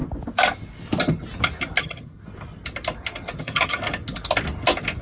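Irregular light metal clicks and taps as a raw water pump is fitted by hand onto a Perkins diesel and its mounting nuts are started on the studs.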